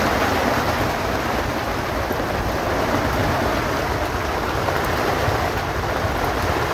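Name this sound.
rain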